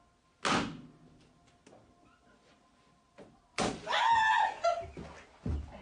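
A balloon pops about half a second in. About three seconds later a second balloon pops, followed by a person's short high-pitched cry. A dull thud comes near the end.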